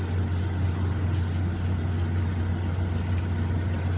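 Ship's engine running with a steady low hum and a hiss over it, which cuts off suddenly near the end.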